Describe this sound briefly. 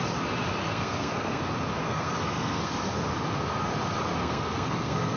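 Steady road traffic noise from cars and motorcycles passing on a city street, an even rumble that keeps going.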